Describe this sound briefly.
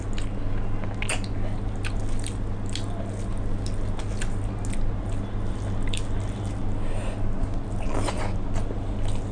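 Close-miked eating by hand: chewing and wet mouth sounds, with fingers squishing and mixing rice in soya chunk curry and dal, as many small irregular clicks. A steady low hum runs underneath.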